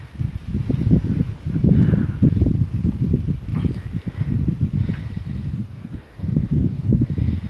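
Wind buffeting the microphone in uneven gusts, a low rumbling noise that swells and drops every second or so, from a camera carried on a moving bicycle.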